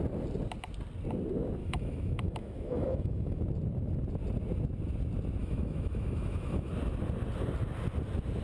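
Wind buffeting the microphone of a camera mounted on a moving bicycle, mixed with the noise of road traffic passing alongside. A few sharp clicks come about one and a half to two and a half seconds in.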